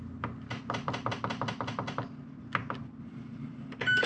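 Rapid clicking from the Ninja SFP701 Combi multicooker's control panel as the cook time is set, several clicks a second for about three seconds. Near the end the start button is pressed: a beep, then the cooker's low steady running hum starts up.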